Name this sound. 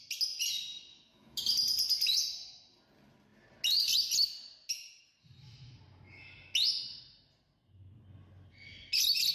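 lovebird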